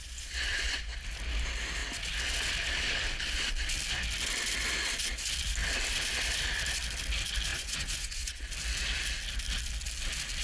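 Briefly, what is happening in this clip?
Snowboard riding on packed snow: the board's base and edges hiss and scrape over the snow in swelling and fading runs while wind buffets the action camera's microphone as a steady low rumble.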